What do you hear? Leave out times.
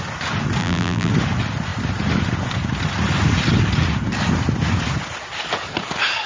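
Wind buffeting the microphone of a camera carried by a skier going downhill, swelling and fading in gusts, with skis scraping over hard, wind-crusted snow.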